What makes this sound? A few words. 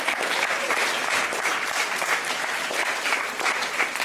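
applause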